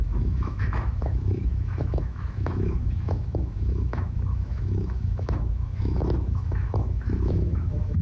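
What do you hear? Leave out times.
Domestic shorthair cat purring softly while kneading a fleece-lined cat bed, with faint irregular clicks as its paws work the fabric.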